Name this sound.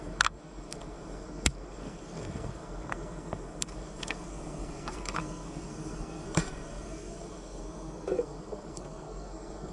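camp stove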